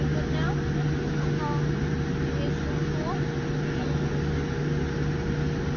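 Steady cabin noise inside a Boeing 787-9 on the ground, a loud even low drone with a constant hum from the idling engines and cabin air system.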